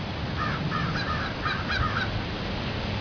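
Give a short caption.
A flock of crows cawing in bouts: a quick run of short caws.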